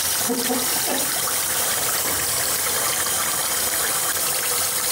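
Bathroom tap running into the sink: a faint, steady trickle of water.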